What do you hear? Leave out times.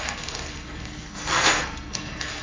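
Soft rustling and rubbing of hands working a small plastic item.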